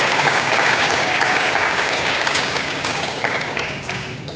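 An audience of schoolchildren applauding: a dense patter of many hands clapping that thins out and fades near the end.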